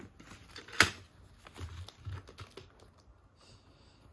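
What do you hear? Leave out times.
Scattered light clicks and taps of paper sheets and plastic stamp-pad cases being handled.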